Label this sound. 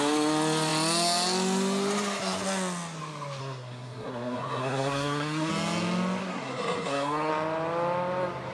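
race car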